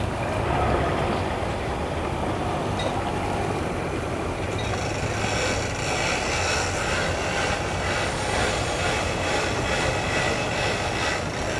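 Boat engines running steadily at low speed, a low rumble. A fainter high-pitched whine joins from about four and a half seconds in.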